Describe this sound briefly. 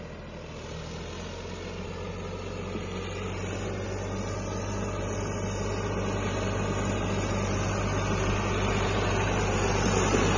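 Sonalika tractor's diesel engine running as the tractor drives up close, growing steadily louder.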